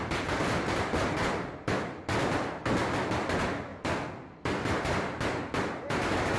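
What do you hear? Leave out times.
A 5000-wala string of firecrackers bursting in a continuous rapid-fire chain of very loud cracks, with only brief dips in the rattle.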